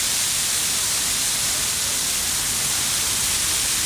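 Dry Christmas tree burning fully ablaze, its flames making a loud, steady hissing rush.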